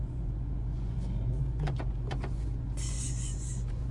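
Steady low hum of a car engine idling, heard inside the cabin, with a few light clicks in the middle and a short hiss near the end.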